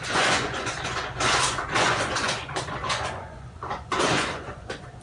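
Several short rustles and scrapes of ingredients and packaging being handled off to one side, coming about a second apart.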